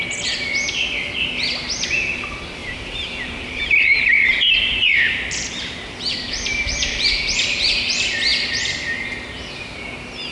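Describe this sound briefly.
Birds chirping and twittering in quick bursts of high calls.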